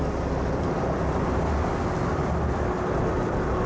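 Boat motor running steadily with a low rumble, a faint steady hum coming in partway through.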